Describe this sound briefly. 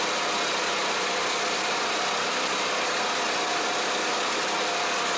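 Engine of a ride-on high-clearance crop sprayer running steadily as it drives through the field, heard up close from the driver's seat, with a constant whine over the engine noise.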